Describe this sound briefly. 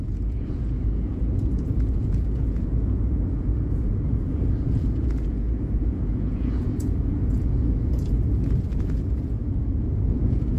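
A vehicle driving along a road.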